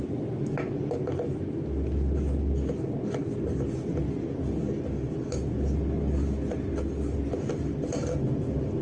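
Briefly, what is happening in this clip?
Metal tool clicking and scraping against a Whirlpool washing machine's plastic water pump as it is pushed into and worked in the pump's square drive hole.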